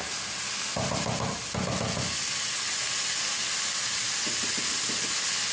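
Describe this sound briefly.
Washed rice frying in hot oil with sautéed garlic and onion, sizzling steadily in a pot.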